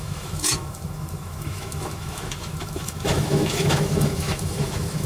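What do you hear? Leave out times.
Open wood fire crackling on a hearth, mixed with scattered sharp clicks and knocks from gear being handled and set down, a few of them louder than the rest.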